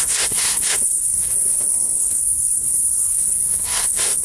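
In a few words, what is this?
hand saw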